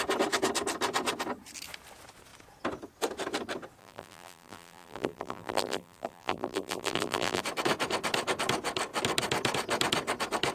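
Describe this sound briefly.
A ratchet wrench clicking in several quick runs with pauses between them, as the hood's hinge bolts are loosened.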